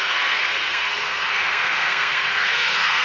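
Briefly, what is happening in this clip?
Boeing 737-800's CFM56-7B turbofan engines running at low taxi thrust as the airliner lines up on the runway.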